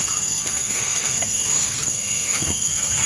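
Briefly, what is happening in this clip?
Night insects, crickets, keep up a steady high buzz.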